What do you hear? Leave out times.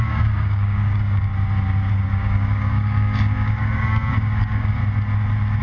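Snowmobile engine running steadily at trail speed, heard from on board, its pitch wavering a little up and down with the throttle.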